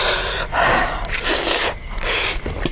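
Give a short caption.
Close-miked eating of river lobster and spicy noodles: wet chewing and mouth sounds with frequent sharp clicks and cracks, broken by a few longer slurping sounds.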